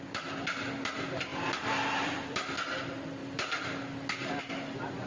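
Metal serving utensils clanking against metal cookware as biryani is dished out: a dozen or so quick, irregular strikes, some with a short metallic ring.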